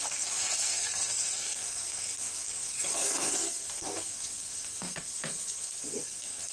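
Sliced bitter gourd sizzling in hot oil in a metal kadhai, with a sudden louder burst of sizzling about three seconds in as more slices are tipped in. In the last few seconds a slotted steel spoon knocks and scrapes against the pan as the slices are stirred.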